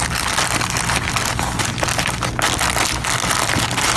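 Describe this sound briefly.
Plastic crinkling and rustling as a zip-top bag of cotton balls and Q-tips is crammed by hand into a clear vinyl pouch of a roll-up toiletry bag.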